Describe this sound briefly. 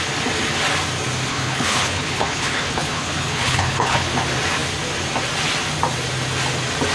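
Drumsticks, eggplant and tomato sizzling in oil in a wok as they are sautéed, with a wooden spatula stirring and scraping against the pan.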